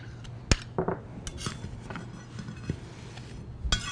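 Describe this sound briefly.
Metal icing spatula clinking and scraping against a small dish and a cake turntable: a few light clicks.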